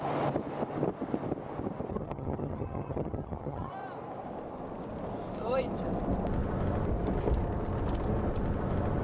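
Road and wind noise inside a moving car's cabin, with wind buffeting the microphone. Brief rising voice sounds come faintly over it around the middle.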